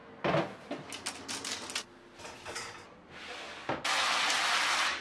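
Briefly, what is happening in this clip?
Handling sounds of kitchen containers: a run of clicks and clinks as glass spice jars are lifted in a drawer.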